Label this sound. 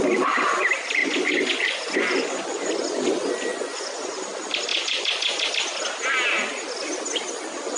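chirping animals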